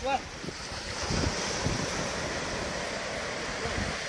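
Waves breaking and washing on the shore, with wind buffeting the microphone in low gusts; the surf noise swells about a second in.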